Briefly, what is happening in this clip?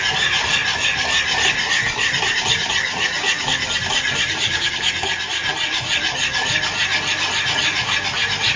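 Wire whisk beating egg mixture in a ceramic bowl, fast and steady scraping strokes against the bowl, while warm milk is added gradually so the eggs don't cook.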